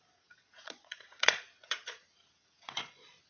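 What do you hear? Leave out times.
The plastic casing of an opened laptop charger being handled and spread apart by hand: irregular sharp plastic clicks and knocks, about ten of them.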